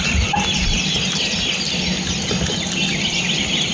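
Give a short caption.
Birds calling over a steady high hiss, with scattered sharp clicks and knocks.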